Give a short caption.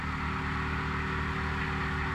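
An engine running steadily at high speed, most likely a fire pump.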